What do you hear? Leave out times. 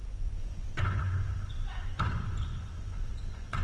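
Volleyball game sounds echoing in a gymnasium.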